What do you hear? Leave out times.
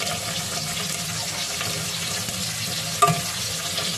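Bell pepper and eggplant pieces topped with minced fish sizzling steadily as they fry in oil in a nonstick pan.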